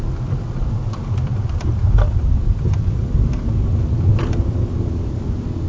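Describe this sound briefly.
Low road and engine rumble inside a car's cabin as it slows and turns left, with a handful of sharp, irregular clicks and creaks from the steering wheel during the turn.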